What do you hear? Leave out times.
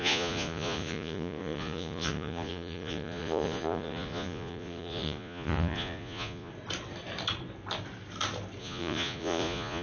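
Close-up eating sounds of people eating rice with dal by hand: irregular wet mouth smacks and chewing, with the squelch of rice being mixed on steel plates.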